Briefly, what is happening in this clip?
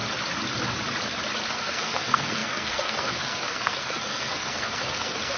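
Small mountain stream running shallow over rock slabs: a steady trickling of water.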